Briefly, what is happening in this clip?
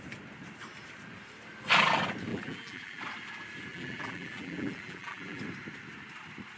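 Show-jumping horse cantering on grass: soft, regular hoofbeats.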